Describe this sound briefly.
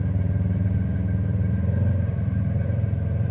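Side-by-side UTV engine running steadily at low, even revs.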